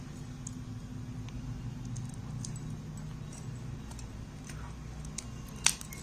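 Small clicks and rattles of a plastic TV remote and its AA batteries being handled, with one sharp click near the end, over a steady low hum.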